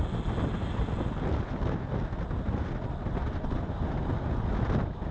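Loud, steady wind buffeting on the microphone of a camera on a road bike moving at speed, heaviest in the low end.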